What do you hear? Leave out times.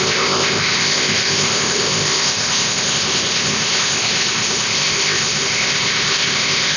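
Pork pieces sizzling in a hot iron wok as a silicone spatula stirs and scrapes them, over a steady hum.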